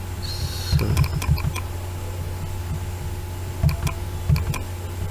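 Scattered clicks of a computer mouse and keyboard: a quick cluster about half a second in and two sharper single clicks near three and a half seconds in, over a steady low hum.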